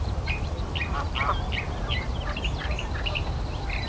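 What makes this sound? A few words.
bird calls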